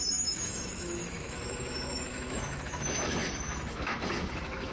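CNG-powered automated side-loader garbage truck running, with a short air-brake hiss about three seconds in and a sharp click about a second later.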